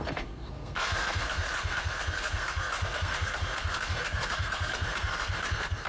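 Suzuki 350cc motorcycle engine starting, catching about half a second in and then idling with an even, pulsing beat. It dips briefly near the end and picks up again.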